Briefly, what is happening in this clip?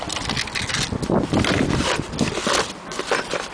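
Irregular clicks, knocks and rustles of hands handling a sewing machine's wooden case, electric cords and papers.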